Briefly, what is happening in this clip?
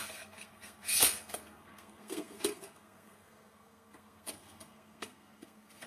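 Plastic tiers and lid of an electric food steamer knocking and clicking as they are handled.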